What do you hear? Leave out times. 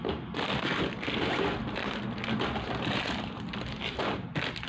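Plastic-wrapped squishy toys crinkling and rustling as they are handled and packed one by one into a cloth shopping bag.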